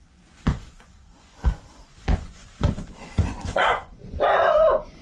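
A dog barking, twice, around the middle. Under the barks runs a string of sharp thumps about every half second.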